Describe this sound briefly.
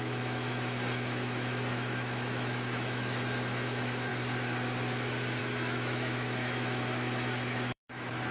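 Greaves Cotton 12-cylinder diesel engine of a 500 kVA generator set running loud and steady: a constant low hum under a dense, even mechanical rush.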